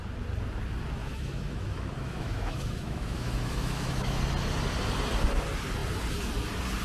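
City street traffic on wet roads: engines rumbling low and tyres hissing as vehicles pass, with one brief thump about five seconds in.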